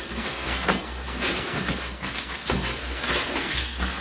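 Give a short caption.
Plastic bubble wrap crinkling and rustling as it is unwrapped and pulled away.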